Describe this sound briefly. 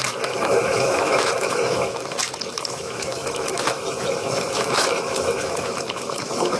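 Dishwasher wash cycle heard from inside the tub: water jets from the rotating spray arm splash steadily over the racks and the camera.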